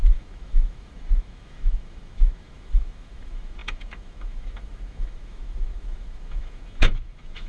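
Footsteps on a farmyard as low, regular thuds about two a second, then clicks of a Fendt tractor's cab door latch being opened about three and a half seconds in. About seven seconds in comes a loud, sharp knock as the cab is boarded, and a smaller knock just before the end.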